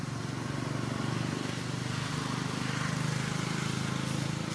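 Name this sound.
vehicle engine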